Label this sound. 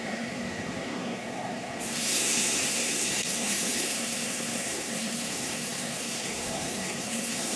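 frying pan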